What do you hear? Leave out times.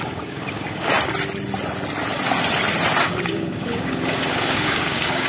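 Water splashing and streaming off a wet fishing net as it is hauled and dipped in shallow seawater.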